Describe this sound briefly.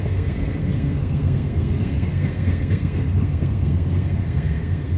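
Double-stack container train rolling past close by: a steady, loud rumble of freight car wheels on the rails.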